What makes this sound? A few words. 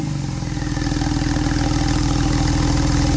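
car engine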